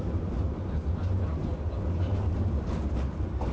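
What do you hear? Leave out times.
A tram in motion heard from inside the passenger car: a steady low rumble of the wheels on the rails and the running gear.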